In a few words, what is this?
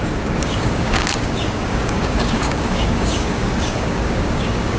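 dog collar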